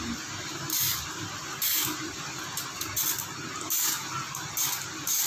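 Aerosol hair-removal foam spray can hissing in several short sprays, about one a second.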